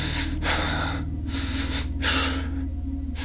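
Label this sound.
breathing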